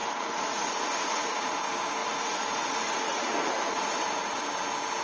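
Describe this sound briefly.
CNC key-milling machine running, its twin high-speed spindles giving a loud, steady whine of several held tones over a hiss.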